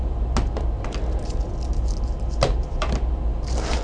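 Unboxing handling sounds: a few light clicks and rattles as coiled charging cables are pulled from a small cardboard box and set down on a cutting mat, then packaging rustling near the end.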